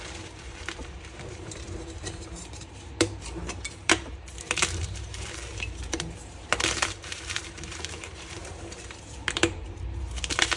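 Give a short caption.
Hands crushing and crumbling pieces of dyed gym chalk blocks in a heap of chalk crumbs: dry, irregular crunching and crackling with frequent sharp snaps.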